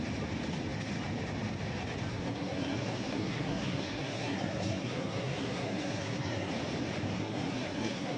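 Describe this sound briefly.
Train running at speed across a steel truss railway bridge, heard from on board: a steady, loud rumble of wheels on rails with a clickety-clack clatter.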